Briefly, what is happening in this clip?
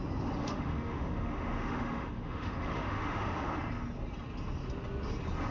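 Steady engine and tyre noise of a car driving on a wet winter road, heard from inside its cabin, with a few faint clicks.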